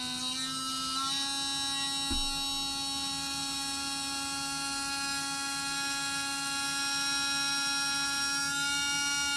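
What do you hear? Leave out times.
Small electric motor of a handheld adjustable rotary tool running with a steady whine, spinning a roofing nail with a magnet glued to its tip.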